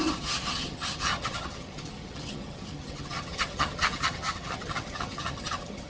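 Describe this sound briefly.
A stiff, hard-bristle brush scrubbing wet black acrylic paint onto a canvas, a run of short scratchy strokes.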